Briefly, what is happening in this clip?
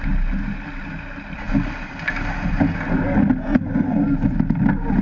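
Wind buffeting the microphone of a camera mounted on a surf boat, over the rush of water and breaking surf as the crew rows through the waves, with a few sharp knocks.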